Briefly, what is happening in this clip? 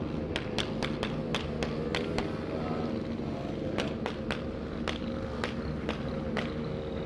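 Motorcycle engines running at low speed in a slow group ride.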